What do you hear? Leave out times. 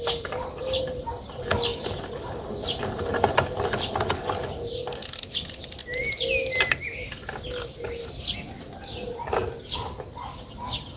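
Birds chirping faintly, with many light clicks and taps from wrenches at work on the drum mower's nuts and bolts.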